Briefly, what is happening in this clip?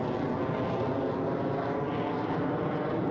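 F-22 Raptor's twin Pratt & Whitney F119 turbofan jet engines running loud and steady as the fighter flies overhead in a demonstration pass.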